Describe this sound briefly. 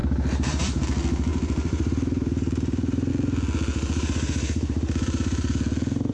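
Yamaha Raptor 700R quad's single-cylinder engine running under way on a dirt trail, its pitch rising and falling with the throttle, mixed with knocks and rattles from the machine over rough ground.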